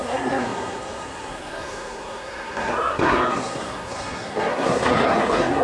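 Electric RC touring cars running laps on an indoor carpet track, their motors whining in the reverberant hall. The sound swells as cars pass close, about two and a half seconds in and again about four and a half seconds in.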